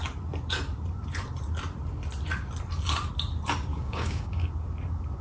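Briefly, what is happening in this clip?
A person chewing and crunching food close to the microphone, with wet clicks and mouth sounds over a steady low hum.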